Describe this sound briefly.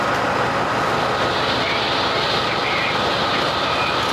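Amtrak passenger train approaching.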